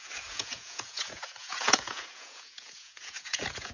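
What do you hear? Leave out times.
Thin cardboard of a flat-pack box being folded and handled by hand: irregular scraping, rustling and creasing, with sharp taps and snaps as flaps are pressed into place.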